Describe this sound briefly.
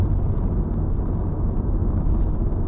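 Car driving: a loud, steady low rumble of engine and road noise.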